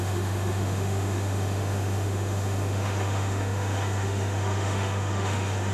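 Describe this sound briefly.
Truck-mounted borewell drilling rig running steadily while drilling: a deep, even engine and compressor drone, with the hiss and splatter of compressed air blowing mud and cuttings out of the bore.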